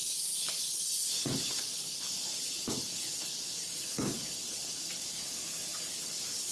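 Aerosol spray paint hissing onto a canvas in two short bursts, then three sharp knocks about a second and a half apart, the last the loudest, over a steady faint high hiss.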